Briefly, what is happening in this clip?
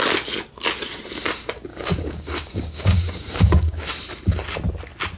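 A person biting and chewing crunchy raw fruit and vegetables close to the microphone. Steady crunching and chewing.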